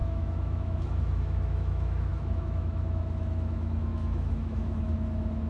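Alexander Dennis Enviro 400 double-decker bus on the move, heard from inside: a heavy diesel engine drone with a thin whine over it that sinks slightly in pitch.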